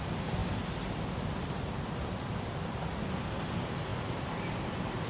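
Steady, even rushing ambience of an open-air train station platform while waiting with no train present, without distinct clicks, voices or announcements.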